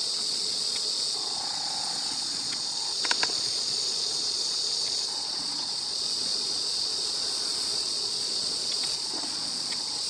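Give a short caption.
Dense, steady chorus of summer insects, an even high-pitched buzz, with a few brief sharp clicks scattered through it.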